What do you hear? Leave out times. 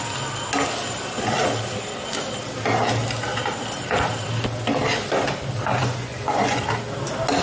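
A metal spoon stirring prawn masala fry in a non-stick frying pan: irregular scrapes and knocks of metal on the pan.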